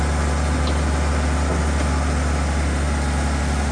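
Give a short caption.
Heavy diesel engine of earth-moving machinery running steadily at a loud level.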